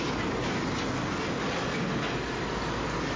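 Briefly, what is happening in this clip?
UD Trucks CWB 450 diesel tractor-trailer loaded with steel coils passing close by: engine running and the heavy flatbed trailer rattling over the road.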